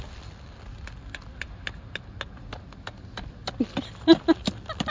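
Dome tent's poles and plastic clips being handled and clipped together: a run of light clicks, about three or four a second, louder and more crowded near the end.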